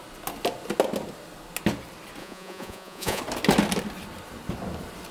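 Things being handled and set down in a kitchen: a string of separate knocks and clunks, with the loudest cluster about three and a half seconds in.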